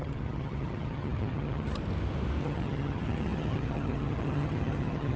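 Steady outdoor city street noise: a traffic hum with a heavy low rumble, growing slightly louder.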